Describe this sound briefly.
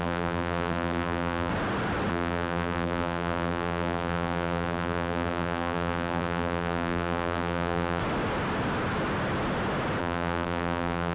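Loud, steady rush of airflow over a camera mounted on the tailplane of an Evektor EV-97 Eurostar light aircraft in cruising flight, with the engine and propeller drone low underneath.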